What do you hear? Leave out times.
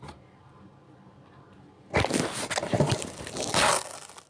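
Packaging being handled, torn and crumpled: irregular crinkling and tearing with sharp clicks and knocks.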